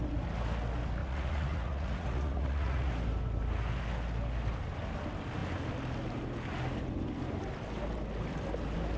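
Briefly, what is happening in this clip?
Yamaha SVHO jet ski's supercharged engine running steadily.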